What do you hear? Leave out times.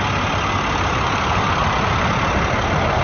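Road traffic.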